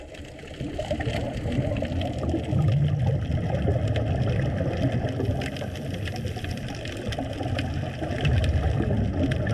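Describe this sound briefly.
Underwater sound inside a diving camera housing: a steady low rumble with the gurgle of scuba divers' exhaled bubbles.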